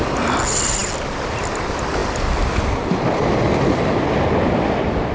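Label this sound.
ocean waves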